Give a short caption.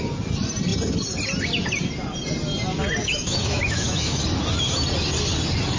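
A busy chorus of birds chirping and twittering in quick, high calls.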